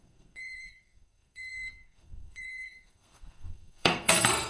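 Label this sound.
microwave oven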